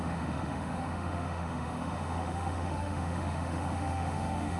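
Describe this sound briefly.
Shantui DH17 crawler bulldozer's diesel engine running steadily while the dozer pushes dirt.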